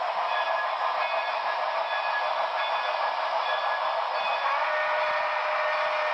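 Model train running, a steady even hiss-like rumble with faint thin high tones that come and go.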